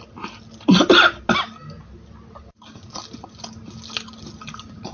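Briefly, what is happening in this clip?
Close-miked chewing and wet mouth clicks and smacks of a person eating rice and curry by hand.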